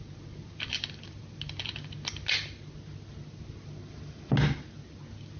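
Small hard parts handled by hand on a work surface: light clicks and rattles about a second and one and a half seconds in, a sharp click near two and a half seconds in, and a single knock about four and a half seconds in.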